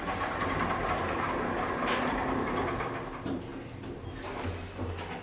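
Thyssenkrupp Evolution machine-room-less traction elevator: a short beep as a car button is pressed, then a steady rush of the car doors closing and the car setting off upward, with a faint low hum a few seconds later.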